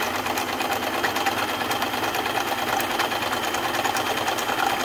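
Freshly serviced Kenmore 158-series Ultra-Stitch 12 sewing machine running steadily at sewing speed, stitching a decorative pattern stitch, with a fast, even ticking from the needle and feed.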